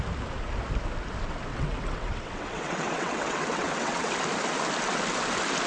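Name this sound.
creek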